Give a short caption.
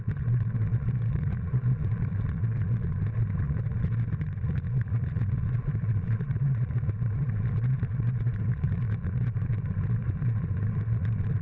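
Wind buffeting the action camera's microphone while riding: a steady, loud, low rumble.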